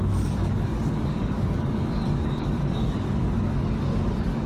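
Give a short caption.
Bombardier Flexity Freedom light rail vehicle running, heard from inside the passenger cabin: a steady low rumble with a faint steady whine.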